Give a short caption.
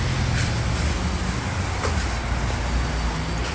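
Bus engine running with a low, steady hum close by, over general street traffic noise.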